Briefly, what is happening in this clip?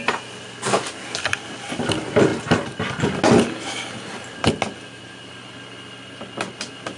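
Handling noise as black steel long-tube exhaust headers and their plastic wrap are moved about on a cloth-covered table.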